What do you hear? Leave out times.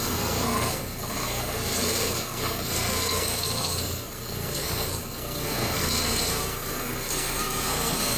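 Orbital floor machine running, its pad scrubbing across carpet: a continuous rasping rub over a steady motor hum.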